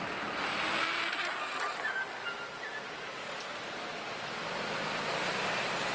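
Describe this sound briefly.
Busy city street traffic: cars and a bus passing close by, a steady rush of engines and tyres on the road.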